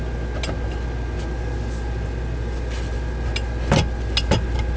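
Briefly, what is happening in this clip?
Handling noise from a camera being adjusted by hand.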